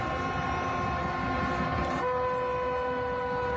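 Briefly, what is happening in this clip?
Stadium crowd noise with fans blowing horns: several steady horn tones overlap.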